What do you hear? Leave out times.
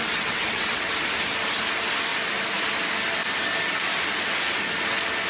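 A fully automatic horizontal hydraulic baler for waste cardboard running: steady machine noise with a constant hum from its hydraulic power unit.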